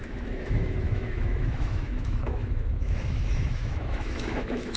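Wind buffeting the camera microphone while riding a mountain bike down a dirt trail, with tyres rumbling over the ground and a few sharp rattles of the bike near the end.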